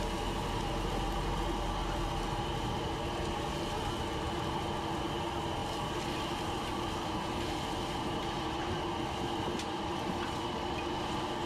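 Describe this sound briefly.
Commercial gas wok burners running at full flame: a steady, dense rush of noise with a few held hums in it. A metal ladle taps and scrapes in the wok now and then.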